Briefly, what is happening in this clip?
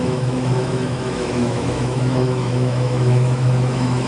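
BigDog Trooper stand-on mower running steadily under load while mowing tall weeds, its engine drone rising and dipping slightly.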